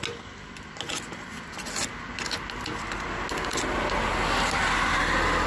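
Sharp metallic clicks and clinks of a flat-blade screwdriver against the worm-drive hose clamp on a hydraulic cylinder's rubber bellows. About three and a half seconds in, a rushing noise with a low rumble swells up and then eases off.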